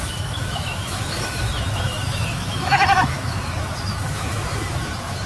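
A goat gives a single short, high-pitched bleat about two and a half seconds in, over faint bird chirps.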